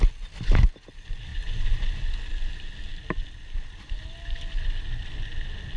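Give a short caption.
Scott Scale 960 hardtail mountain bike ridden fast over dirt jumps, heard from a chest-mounted camera: steady rumble of tyres on dirt with wind on the microphone.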